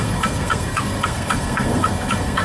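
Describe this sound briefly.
A STARPOWER QX6 mini hot-air Stirling engine running steadily.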